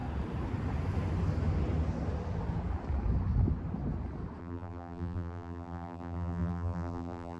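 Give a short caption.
City street traffic noise.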